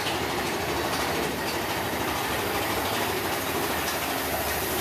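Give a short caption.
Big Thunder Mountain Railroad's roller-coaster mine train running on its track: a steady rumble and clatter of wheels on rails.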